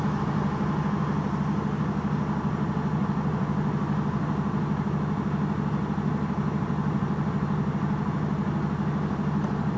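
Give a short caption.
Semi-truck's diesel engine running steadily, heard from inside the cab.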